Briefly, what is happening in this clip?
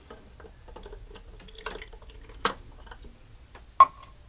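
Plastic syringe handled at a car's power steering fluid reservoir while excess fluid is drawn out: small scattered clicks and taps.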